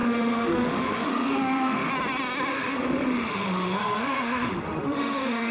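Several radio-controlled racing boats running laps together, their small motors making a high, overlapping whine whose pitches waver up and down as the boats speed along and turn.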